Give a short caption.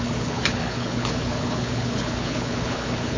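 Metal spatula clicking and scraping against a large round griddle several times as oyster omelettes with egg and greens fry on it, over a steady hiss and a low steady hum.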